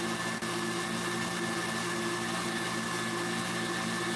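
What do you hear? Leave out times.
KitchenAid stand mixer whipping Italian meringue, a steady motor hum with a constant whine.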